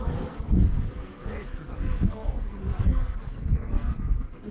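Flies or other insects buzzing close to the microphone, the buzz rising and falling in pitch as they move about. Irregular low thumps and rumble come through underneath.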